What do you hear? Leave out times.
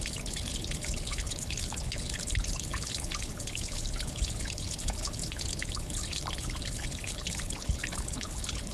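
Water from a stone water sculpture trickling and pouring steadily down the stone's face, with scattered drips and a few louder splashes.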